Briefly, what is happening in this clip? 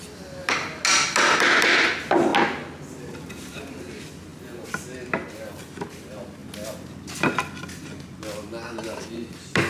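Claw hammer striking wood, knocking the joints of a wooden window frame together.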